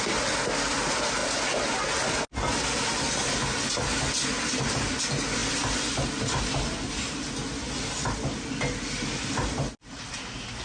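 Raw rice being stirred with a spoon in a pot of hot ghee, oil and fried onions: a steady sizzle with the spoon scraping and ticking against the pot. The rice is being fried before the water goes in for a biryani.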